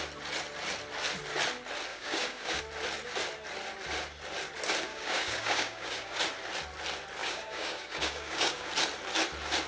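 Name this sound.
shaken ice jar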